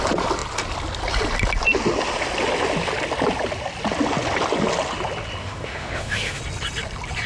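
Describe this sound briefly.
Water splashing and trickling.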